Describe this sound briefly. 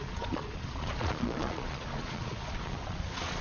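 Wind buffeting the microphone over splashing pool water.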